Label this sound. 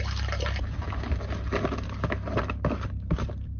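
pouring water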